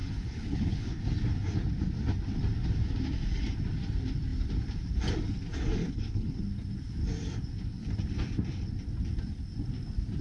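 Wind buffeting the microphone over the rush of water along a sailing yacht's hull, a steady low rumble, with a couple of sharp knocks about five seconds in.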